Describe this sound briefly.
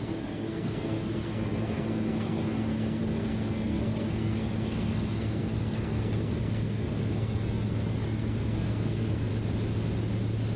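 Saab 2000's Rolls-Royce AE 2100 turboprop engines and propellers at takeoff power, heard inside the cabin: a loud, steady low drone over a rushing noise.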